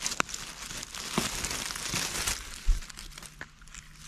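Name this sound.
leaf litter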